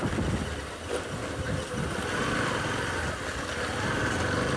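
Motorcycle engine running at low road speed along with road and wind noise, easing off about a second in and then picking up again.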